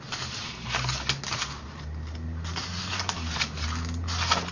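Pages of a paper sketchbook being turned and smoothed flat by hand: several brief dry paper rustles and brushes, over a faint low hum.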